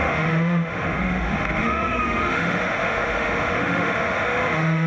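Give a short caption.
Crate modified race car's V8 engine heard from inside the cockpit at racing speed, loud throughout.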